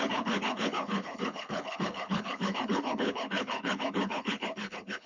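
Shinto Japanese saw rasp filing wood in quick, even back-and-forth strokes, shaping and smoothing the end of a block of timber. The rasping tails off near the end.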